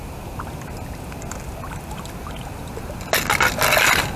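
Brief splashing and crunching of water and slush at an ice-fishing hole as fishing line is handled over it, a scratchy burst lasting about a second near the end.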